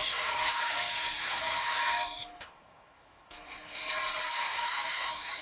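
Thin parting tool cutting into a cocobolo duck-call blank spinning on a wood lathe, in two cuts of about two seconds each with a short pause between, where the lathe runs on quietly. The cuts form a small lip for a call band to seat against.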